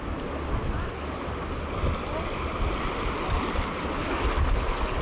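Ocean waves washing onto a sandy beach, a steady rush of surf, with low wind rumble on the microphone that picks up near the end.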